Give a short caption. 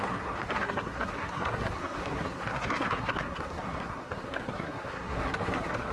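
Wind buffeting the microphone over the steady noise of road traffic.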